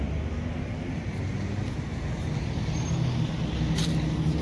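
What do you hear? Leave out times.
A car driving.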